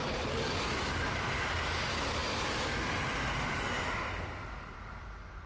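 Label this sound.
train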